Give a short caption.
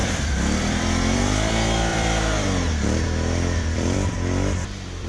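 Can-Am Outlander 570 ATV on Apache 360 tracks, its V-twin engine revving up and falling back again and again as the rider works it through the snow.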